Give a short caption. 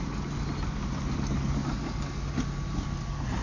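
Small bulldozer's diesel engine running steadily.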